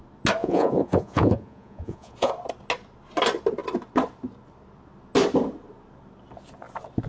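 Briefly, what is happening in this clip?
Trading-card boxes handled on a tabletop: an irregular run of knocks, taps and short scrapes as the boxes are slid, set down and picked up.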